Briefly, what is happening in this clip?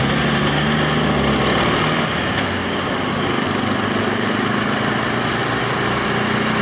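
Road vehicle engines running close by, among them a motorcycle and a three-wheeler auto-rickshaw. Their pitch rises and falls as they speed up and pass.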